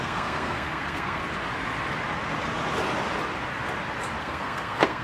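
Steady hiss of road traffic, with a small knock at the start and a single sharp click about five seconds in from hand work on the radiator in the engine bay.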